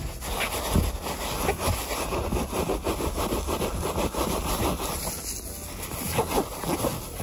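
Gloved hand rubbing and scrubbing a stitched leather car seat close to the microphone, a run of irregular, repeated rubbing strokes.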